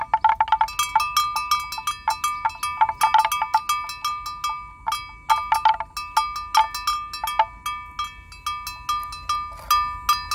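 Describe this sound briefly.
Bell on a grazing water buffalo clanking irregularly and ringing as the animal moves its head to feed, with a couple of short breaks.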